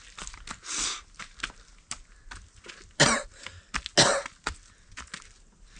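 Heavy, loud breathing and coughing from a man straining under a log on his shoulder, with a few strong huffs in the middle, over footsteps clicking on a stony path. The sound cuts off suddenly near the end.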